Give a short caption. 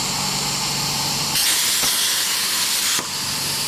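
Portable CNC plasma cutter's torch hissing steadily, with a faint low hum underneath.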